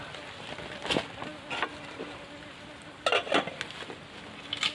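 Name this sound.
insect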